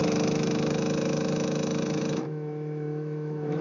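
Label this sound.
excavator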